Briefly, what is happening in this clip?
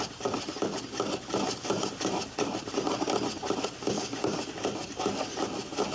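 Socket ratchet clicking quickly and unevenly while a bolt holding down a plastic air cleaner box is run in.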